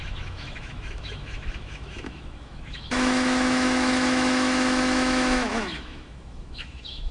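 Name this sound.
food chopper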